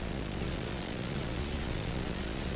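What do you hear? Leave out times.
Steady hiss with a low electrical hum underneath and no distinct event: the soundtrack's background noise.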